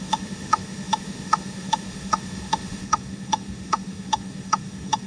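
Car's turn indicator ticking faintly and evenly, about two and a half ticks a second, over a low steady hum inside the cabin. It cuts off suddenly just before the end.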